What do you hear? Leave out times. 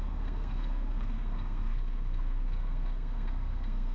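Semi truck's diesel engine running steadily at low speed, heard from inside the cab, as the tractor-trailer is slowly backed up.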